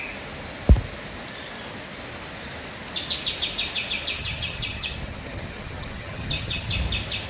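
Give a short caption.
Kapas tembak bulbul singing: short rapid trills and bubbly whistled phrases, repeated several times, over a steady hiss of rain.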